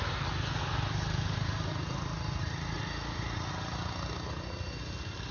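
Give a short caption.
Steady low mechanical rumble that slowly fades.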